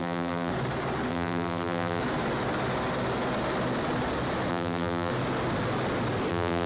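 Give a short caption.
Yellow RAF Sea King search-and-rescue helicopter flying, a steady rotor and turbine drone that grows louder as it comes overhead.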